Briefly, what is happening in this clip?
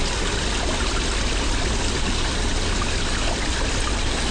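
Water trickling and pouring steadily through a beaver dam on a small river.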